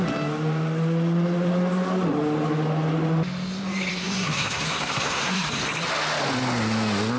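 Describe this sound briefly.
Rally car engines at full throttle on a special stage, the revs climbing and dropping back in steps as the driver shifts up through the gears.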